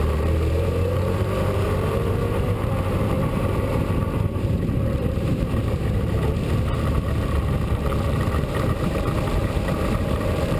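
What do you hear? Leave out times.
Can-Am ATV engine running steadily while riding over rough ground.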